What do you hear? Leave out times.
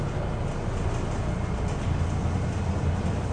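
Challenger OP orbital floor machine running steadily, its motor giving a low hum as it scrubs carpet with a microfiber bonnet.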